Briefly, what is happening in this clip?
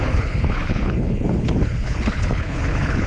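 Wind buffeting the microphone of a camera on a mountain bike riding downhill, a constant low rumble, with the hiss and rattle of tyres over loose dirt and gravel rising and falling underneath.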